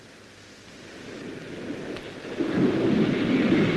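Rumbling noise on an old film soundtrack, faint at first and swelling from about a second in.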